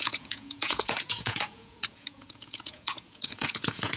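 Typing on a computer keyboard: two short runs of keystrokes separated by a pause of about a second and a half.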